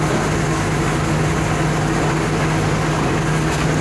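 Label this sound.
ventilation fan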